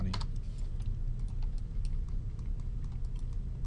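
Computer keyboard typing: a run of scattered key taps and clicks over a steady low hum.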